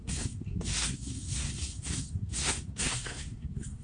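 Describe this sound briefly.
Footsteps on dry fallen leaves.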